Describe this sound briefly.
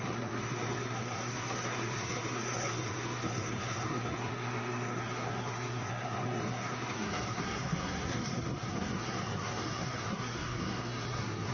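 Grab crane's engine and winches running steadily.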